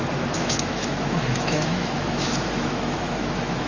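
Fingers peeling garlic cloves: a few faint, light clicks and rustles of papery skin over a low steady hum.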